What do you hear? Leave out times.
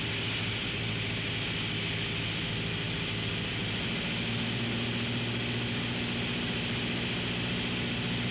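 Piper Cherokee's piston engine and propeller droning steadily in cruise, heard from inside the pilot's headset ear cup.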